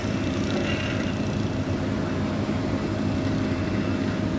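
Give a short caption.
Asphalt paver's diesel engine running steadily at a constant speed, with a few brief scrapes from hand shovels and rakes working the fresh asphalt.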